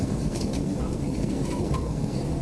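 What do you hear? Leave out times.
Steady low rumble of a commuter train in motion, heard from inside the passenger car: wheels running on the rails and the car body carrying the noise.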